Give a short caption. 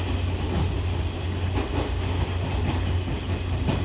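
Shinano Railway 115 series electric train running, heard from inside the carriage: a steady low rumble with the clickety-clack of wheels over rail joints.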